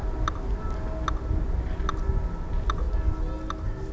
berlin, street crossing, grossbeerenstr - obentrautstr
Berlin, Germany